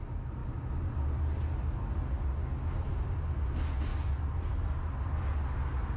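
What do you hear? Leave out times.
Tram running along the track.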